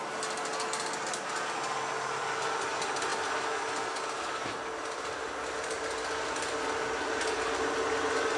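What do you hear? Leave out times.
Taurus Striker Mini robot vacuum cleaner running: a steady motor hum with one constant tone and a light mechanical rattle from its brushes and wheels as it drives across the floor.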